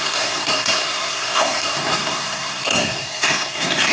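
Light clicks and taps of a stainless steel slotted spoon as fried soya chunks are lifted from the oil and set down on tissue paper, several sharp clicks spread unevenly.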